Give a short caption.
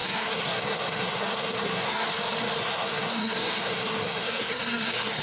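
Green chillies dropped into hot oil in a large pot, setting off a loud, steady sizzle that starts suddenly and keeps going.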